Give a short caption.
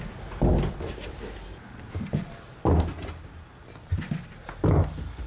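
Bengal cats jumping and landing in play, making a series of dull thumps.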